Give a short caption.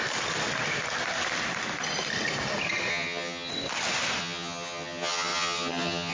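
Badminton rally: sharp racket strikes on the shuttlecock, irregularly spaced, with short high shoe squeaks and footfalls on the court floor.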